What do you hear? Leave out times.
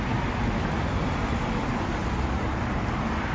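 Traffic on a city street: cars driving through an intersection, a steady wash of engine and road noise.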